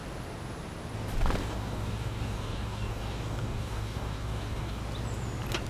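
A thump about one and a half seconds in, then a small songbird calling with a run of short high chips, about three a second, ending in a brief high falling whistle.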